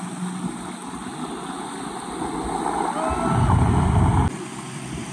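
Outboard motor on a small jon boat running as it tows a person through the water, with water wash and wind on the microphone. A louder rushing stretch about three seconds in cuts off suddenly about a second later.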